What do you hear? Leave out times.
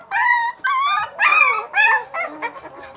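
Young puppies yelping and howling in high, wavering cries, one call after another with hardly a break.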